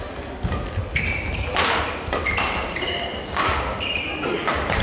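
Badminton singles rally: repeated high-pitched squeaks of court shoes on the sports floor, with a few sharp smacks of rackets striking the shuttlecock.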